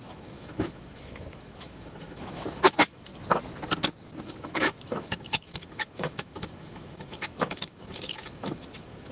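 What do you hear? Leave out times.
Irregular metallic clicks, clinks and knocks of a socket wrench and loose bolts as the head and shroud bolts are taken out of a 1970s Clinton small air-cooled engine.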